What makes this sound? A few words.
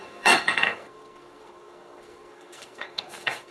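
hammer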